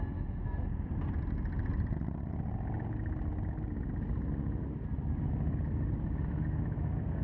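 Several motorcycle engines running at a traffic light, then the group pulls away through the intersection.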